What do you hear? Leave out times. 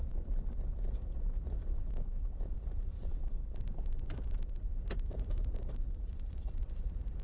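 A vehicle driving on a gravel dirt track.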